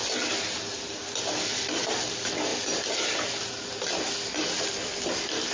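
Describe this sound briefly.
A steel ladle stirring and scraping turkey berries, onion, tomato and garlic in an earthen pot as they sauté in hot sesame oil, with a sizzle under the clicks and scrapes.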